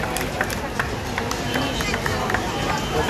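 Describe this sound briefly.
Crowd talking amid quick, irregular footsteps and taps as the dragon dancers move about on paving.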